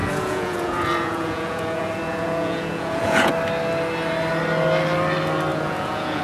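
Radio-controlled model airplane's engine and propeller droning overhead, the pitch slowly shifting up and down as the plane manoeuvres.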